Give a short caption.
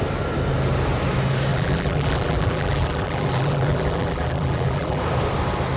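Several Union Pacific diesel locomotives pulling a long double-stack container train: a steady low engine drone with rumbling rail noise, slowly getting quieter.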